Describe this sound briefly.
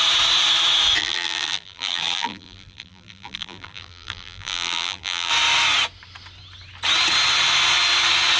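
Cordless drill drilling a hole through the old throttle-linkage connector on the injection pump, where there is no hole.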